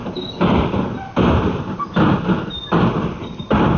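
A tram's reversible seat backs are flipped over one after another at the terminus to face the new direction of travel. Each one lands with a thump, about six in all, evenly spaced roughly three-quarters of a second apart.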